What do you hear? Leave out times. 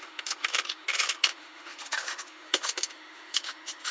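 Clean plates and dishes clinking and knocking irregularly as they are put away on the kitchen cupboard shelves, over a steady low hum.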